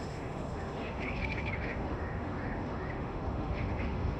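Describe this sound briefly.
Outdoor nature ambience: birds chirping and insects trilling rapidly over a steady hiss.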